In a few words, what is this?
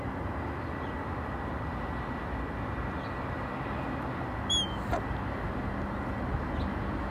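ambient noise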